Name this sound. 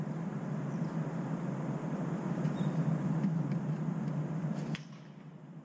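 city ambience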